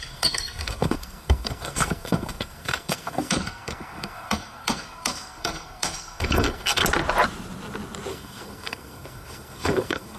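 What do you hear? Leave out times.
Hammer blows and prying on a house's wooden wall siding and trim as it is torn off: sharp, irregular knocks.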